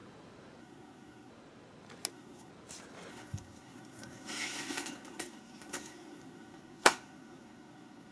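Close handling noises: a few sharp clicks, the loudest about two seconds in and another near seven seconds, with rustling and lighter taps in between, as a miniature's painting grip is turned and shifted in the fingers.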